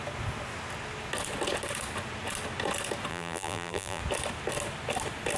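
Phillips screwdriver backing out a dome screw from the base of a strobe beacon: a faint string of small sharp clicks, about two or three a second, starting a second in.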